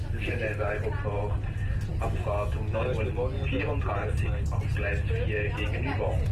Ankunft und Durchsage des Zugbegleiters in Bern Hauptbahnhof, Verbindungshinweise, die Stimme aus dem off, Zuggeräusche, Passagiere im Gespräch
Bern, Schweiz